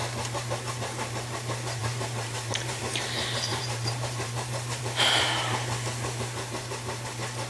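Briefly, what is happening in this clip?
A steady low hum of background room noise.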